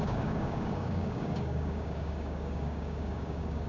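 Heavy truck engine running steadily with road noise: a constant low hum that starts suddenly and holds at an even level.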